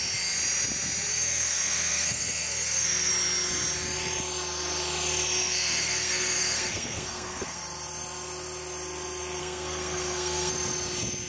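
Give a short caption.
Align T-Rex 500 electric radio-controlled helicopter flying: a high whine from the motor and gears over the whoosh of the rotor blades, the pitch wavering slightly and the sound swelling and fading as the helicopter moves nearer and farther.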